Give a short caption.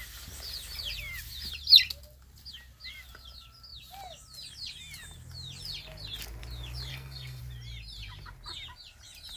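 A flock of young chickens and chicks peeping constantly, with many short, shrill, falling cheeps and a few lower clucks as they forage. A low rumble runs underneath, with a few sharp knocks.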